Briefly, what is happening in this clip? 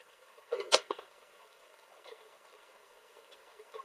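Household things being handled on a table: scattered light clicks and knocks.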